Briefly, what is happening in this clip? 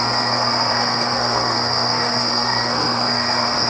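Crickets trilling in an unbroken high, steady drone, over an even hiss and a faint low hum.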